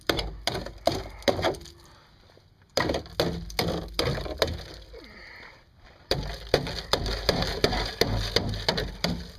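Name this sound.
hammer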